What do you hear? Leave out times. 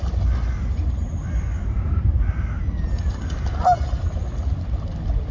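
Coots calling with short, sharp honking calls.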